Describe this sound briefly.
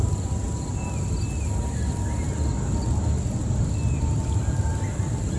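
Outdoor ambience by a pond: a steady low rumble under a high, even insect drone and short repeated chirps.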